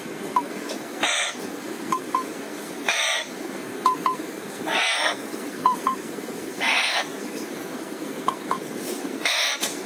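Alexandrine parakeet giving five harsh squawks, about one every two seconds.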